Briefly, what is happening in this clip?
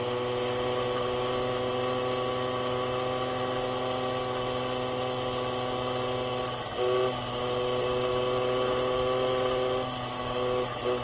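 MBK 51 moped's 50 cc two-stroke engine running at steady high revs under way.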